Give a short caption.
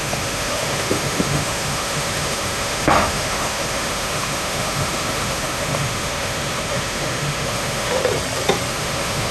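Vegetables frying in a pan with a steady sizzle. A few sharp knocks of kitchenware against the pan break it.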